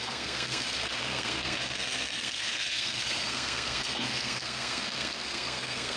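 Fish and eggplant sizzling steadily on the hot grill plate of an Imarflex 8-in-1 electric griller, with occasional faint crackles.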